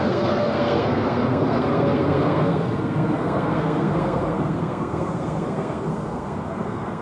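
Boeing 787-8 Dreamliner jet climbing out overhead after takeoff. Its engines make a steady roar that peaks about two and a half seconds in, then fades as the plane moves away.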